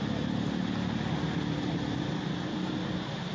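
Steady low hum of a running motor-vehicle engine, easing off about two and a half seconds in, over a steady high hiss.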